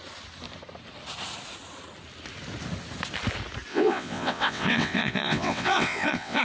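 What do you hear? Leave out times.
A soft rushing hiss.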